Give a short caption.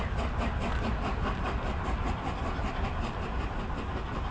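LNER Peppercorn A1 three-cylinder steam locomotive 60163 Tornado pulling away with its coach.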